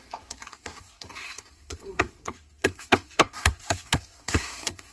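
Metal spoon mashing bitter balls and vegetables in a plastic bowl: repeated knocks of the spoon against the food and bowl, quickening to about four a second in the second half.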